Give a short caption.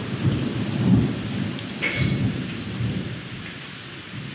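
Thunder rumbling over a steady hiss of rain.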